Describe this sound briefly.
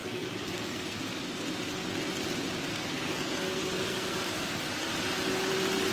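N gauge model trains running on track: a steady rolling rattle of small wheels on rail with a faint electric-motor whine. It grows louder as the train of red coaches passes close.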